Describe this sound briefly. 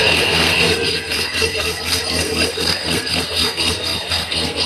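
Metal lathe turning a steel oil expeller part, the cutting tool scraping steadily along the spinning workpiece over the constant hum of the machine, with a faint high whine that comes and goes.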